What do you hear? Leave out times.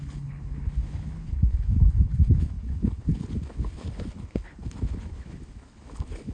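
Manx Loaghtan sheep and a Kelpie dog close together on grass.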